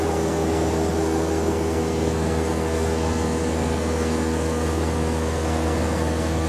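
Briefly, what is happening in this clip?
Piston engine and propeller of a high-wing light aircraft, heard from inside the cabin in flight. It is a steady, unchanging drone, deepest and loudest in its low rumble.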